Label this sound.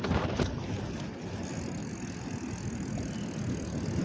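wind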